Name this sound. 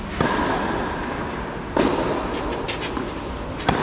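tennis ball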